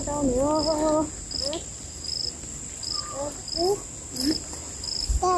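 Insects chirping: a short high chirp repeating evenly about every two-thirds of a second over a constant thin high tone. A toddler's babbling sounds come in at the start, in the middle and near the end.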